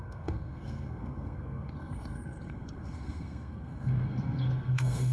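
Outdoor rooftop ambience: a steady low hum that grows louder about four seconds in, with two faint high chirps from a bird. Near the end a sharp click is followed by a steady high hiss.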